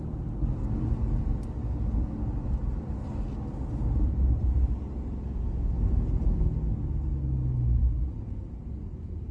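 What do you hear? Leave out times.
Porsche sports car's engine and tyre noise heard from inside the cabin while driving slowly behind other cars.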